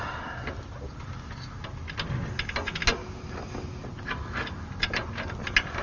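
Irregular metallic clicks and clinks of hardware being worked by hand at the track bar mount, thickest in the second half.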